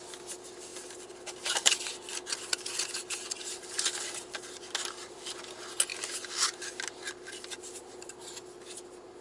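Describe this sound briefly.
A small cardboard box being opened by hand and its paper inner tray slid out.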